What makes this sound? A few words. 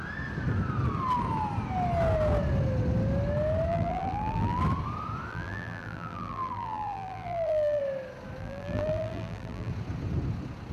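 siren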